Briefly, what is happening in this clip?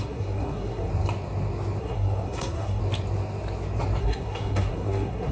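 A person eating.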